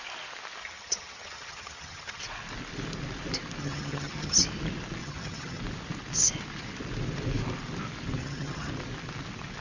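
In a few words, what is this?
rain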